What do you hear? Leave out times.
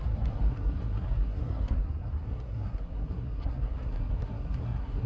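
Car driving on a rough, gravel-covered road, heard from inside the cabin: a steady low rumble of tyres and engine, with a few light ticks.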